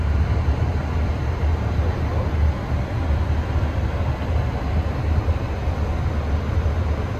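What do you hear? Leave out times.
Steady cabin noise inside a parked Boeing 787-9 airliner: a constant low rumble with the hiss of the cabin air supply.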